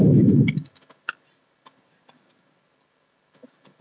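A brief low rumble in the first second, then a scattering of faint clicks and taps from a stylus on a tablet screen as brackets are written, one sharper click a little over a second in.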